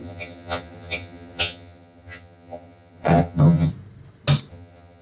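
Scattered soft taps and a few dull knocks of a hand pressing and patting stuffed radish paratha dough flat on a floured wooden rolling board. The two loudest knocks come about three seconds in.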